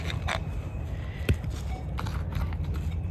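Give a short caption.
A hand digging tool stabbing and scraping into loose dirt.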